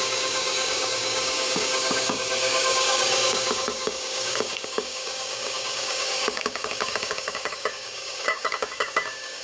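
KitchenAid stand mixer running steadily, its beater turning in a steel bowl as powdered sugar is mixed into cream cheese frosting. Light clicks and knocks come through the motor hum from about one and a half seconds in and grow more frequent in the second half.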